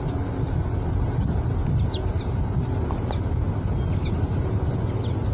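Insects chirping in the surrounding fields: one steady high-pitched trill and a second, lower chirp pulsing at an even rhythm, over a low gusty rumble.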